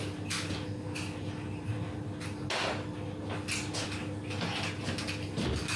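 A steady faint electrical hum with scattered small clicks and taps, broken by one sharp knock about two and a half seconds in and a few softer knocks near the end.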